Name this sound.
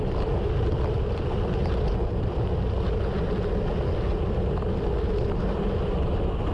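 mountain bike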